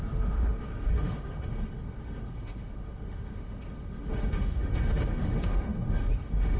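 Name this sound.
bus horn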